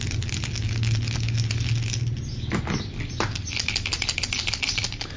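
Hard plastic Jumping Minnow T20 stickbait lures shaken by hand, the rattle balls inside clicking rapidly. The clatter grows louder and denser about three and a half seconds in. The rattle balls have been set loose to give the lure a much noisier rattle, meant to draw peacock bass.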